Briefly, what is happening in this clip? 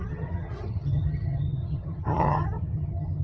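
Cat meowing.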